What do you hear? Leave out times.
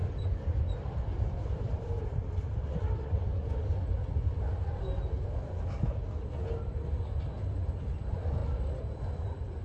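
TasRail container freight wagons rolling past at steady speed: a continuous deep rumble of steel wheels on rail with faint clicks, the loudness holding even.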